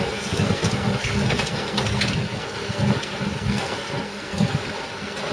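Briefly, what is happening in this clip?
John Deere 2850 tractor's diesel engine running steadily as it pulls a John Deere 342A small square baler at work, with the baler's mechanism knocking and clattering. The sound fades gradually as the outfit moves away.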